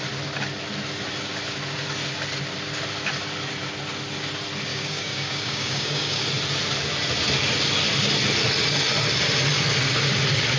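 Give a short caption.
Märklin model trains running on metal track.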